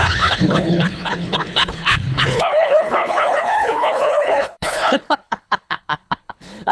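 A dog barking and yelping over scuffling noise, then a wavering whine for about two seconds. Near the end comes a rapid run of laugh-like pulses, about four a second.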